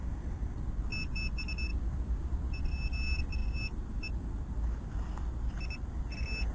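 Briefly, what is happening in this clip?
Handheld metal-detecting pinpointer beeping in short rapid bursts of high beeps, on and off, as it signals metal close to its tip in the dug hole.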